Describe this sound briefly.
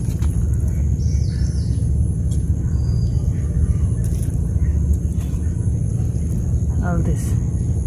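A steady low rumble throughout, with a few short splashes and rustles as fish are worked out of a nylon gill net by hand on weed-covered water.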